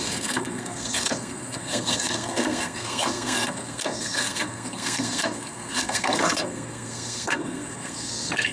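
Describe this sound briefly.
Pencil scratching around a metal drop outlet set in a sheet-metal gutter, tracing its outline, in uneven strokes with light clicks and scrapes of the outlet's flange against the gutter.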